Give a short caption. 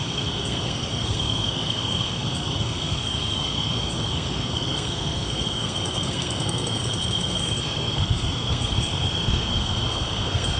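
Night insects: crickets chirring in a steady high trill.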